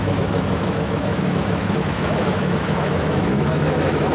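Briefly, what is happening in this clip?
An engine running steadily at idle, with the voices of a crowd chattering over it.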